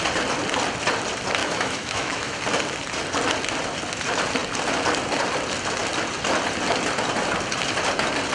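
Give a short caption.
Heavy rain mixed with hail pelting down on pavement and nearby surfaces: a dense, steady downpour thick with sharp ticks and clatters of hailstone impacts.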